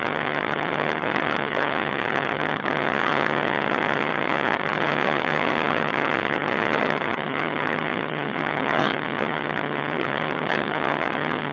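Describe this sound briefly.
Shallow river rapids rushing steadily over rocks, an even, unbroken roar of water.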